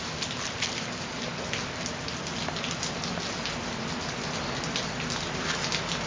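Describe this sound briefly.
Steady rain, an even hiss dotted with irregular drip and drop ticks, over a faint steady low hum.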